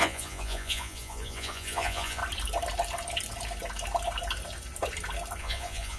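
Engine coolant trickling and dripping from the radiator's disconnected lower hose into a drain bucket, with two sharp knocks right at the start.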